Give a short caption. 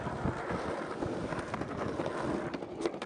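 Skateboard wheels rolling on rough street asphalt, a steady gritty roar.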